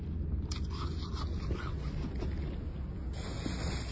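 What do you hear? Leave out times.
Flaky freezer frost crunching and scraping close to the microphone, a run of short crisp crackles.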